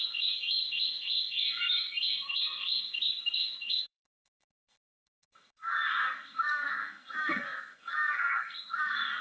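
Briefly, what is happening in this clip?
Birds calling.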